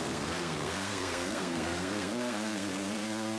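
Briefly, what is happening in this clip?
Motocross bike engine revving hard at race pace, its pitch climbing and dropping again and again as the rider shifts and rolls off for corners, heard from on the bike with a constant rush of wind and engine noise.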